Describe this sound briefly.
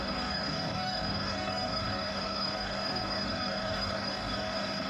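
Steady drone of a helicopter heard from on board.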